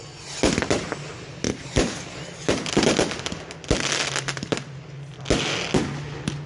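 Fireworks display: about ten sharp bangs of aerial shells bursting at uneven intervals, with a spell of crackling about four seconds in.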